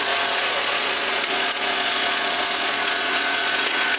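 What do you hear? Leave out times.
Automatic glass bottle feeding and capping line running: a steady mechanical whine from its motors and drives, with occasional light clicks.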